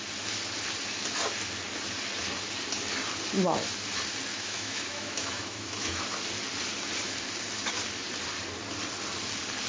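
Spring onion greens, moong dal and green peas sizzling in a steel kadhai while a metal spatula stirs them, with light scrapes against the pan.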